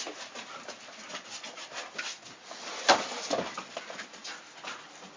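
Labrador retrievers' claws and paws clattering and scuffing on a wooden plank deck in quick irregular clicks and knocks, with a louder knock about three seconds in.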